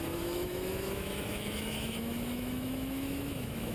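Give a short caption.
Yamaha DT 200R's single-cylinder two-stroke engine running at speed on a track, climbing in pitch through the revs and dropping sharply at each gear change or roll-off, several times over.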